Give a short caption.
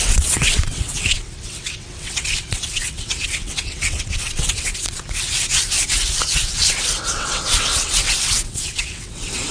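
Close-miked ASMR hand sounds: palms and fingers rubbing together and crackling right at the microphone, a dense run of fine crisp crackles and clicks.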